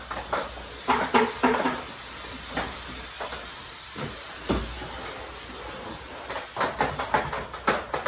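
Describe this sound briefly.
Irregular taps and knocks of a corded steam mop being pushed and swung about over a tile floor.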